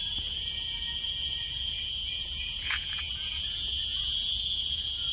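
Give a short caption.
Forest insects droning.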